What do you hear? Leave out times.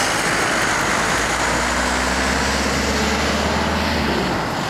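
Motor traffic passing on an asphalt road.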